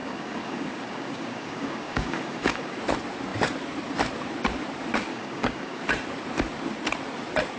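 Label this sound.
digging tool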